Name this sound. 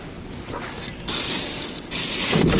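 pole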